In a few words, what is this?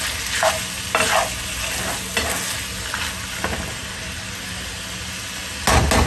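frying pan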